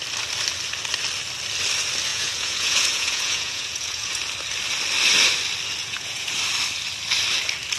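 Dry coconut palm fronds rustling and scraping as a bundle of them is carried and dragged over grass, in several louder swells.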